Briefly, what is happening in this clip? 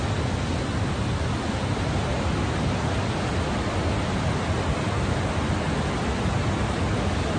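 Torrent of muddy floodwater rushing through a street: a loud, steady rush of water noise with no breaks.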